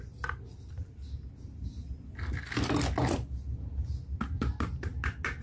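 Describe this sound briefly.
Hard plastic toy pieces, a pink toy makeup case and a heart-shaped mirror, clicking and tapping as they are handled and set down on a table.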